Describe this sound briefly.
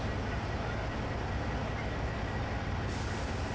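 Diesel semi-truck engines running, a steady low rumble.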